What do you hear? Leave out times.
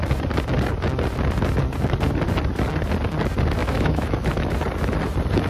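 Steady, loud wind rush buffeting the microphone on a motorcycle ridden at highway speed, with road and vehicle noise underneath.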